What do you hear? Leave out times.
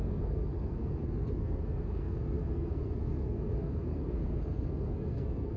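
Airbus A320 cabin noise in flight during descent: a steady low rumble of engines and airflow heard from inside the passenger cabin, unchanging throughout.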